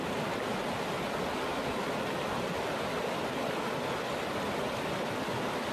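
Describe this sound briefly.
Water running steadily over the shallow rocky rapids of a creek.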